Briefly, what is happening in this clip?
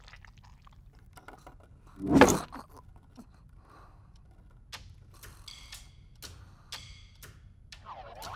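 Tired classroom students.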